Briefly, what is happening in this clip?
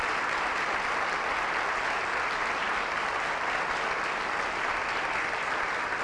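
Audience applauding, loud and steady throughout.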